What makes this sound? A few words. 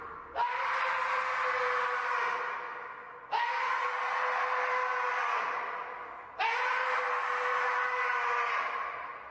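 voice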